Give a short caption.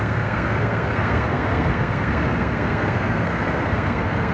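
Steady diesel engine running on a floating crane vessel, an even low rumble that neither rises nor falls while the crane works.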